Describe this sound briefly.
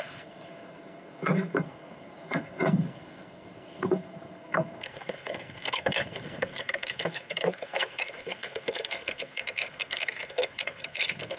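An open-end spanner and steel bolts, nuts and brackets clinking against a steel base plate as parts are fitted and tightened: a run of irregular small metallic clicks and taps.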